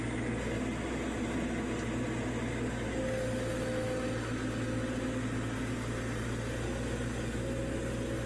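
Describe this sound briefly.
JCB 3CX Sitemaster backhoe loader's diesel engine running steadily under load from inside the cab while the backhoe digs, the joysticks working the hydraulics. A steady tone sits over the engine hum and dips briefly a few times.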